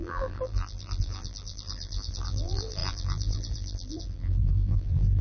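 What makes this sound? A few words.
chicken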